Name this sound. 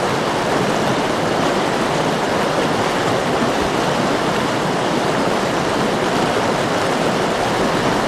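stream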